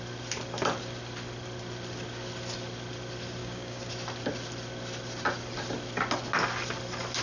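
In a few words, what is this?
workbench handling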